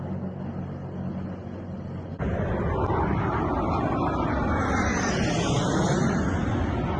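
A tank's engine drones steadily as it drives past. About two seconds in the sound cuts to low-flying military jets passing overhead: loud jet noise with a whine that sweeps down in pitch as they go by.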